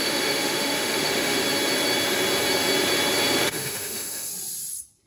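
Electric mixer grinder running at full speed, grinding ginger, garlic and green chilies into a paste. It drops a little in loudness near the end, then runs down and stops about five seconds in.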